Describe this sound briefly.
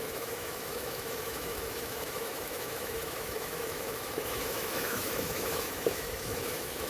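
Mutton liver frying in masala with spring onions in an aluminium pressure cooker pan, sizzling steadily as it is stirred with a wooden spatula, at the bhuna stage. A steady hum runs underneath, with a few sharp clicks.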